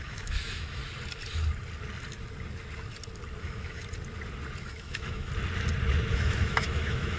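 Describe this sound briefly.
Kayak paddling: paddle blades splashing into the river and water washing along the hull, over a low rumble of wind on the microphone.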